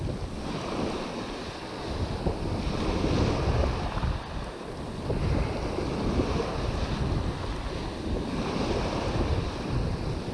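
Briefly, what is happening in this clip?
Small waves breaking and washing up a shingle beach.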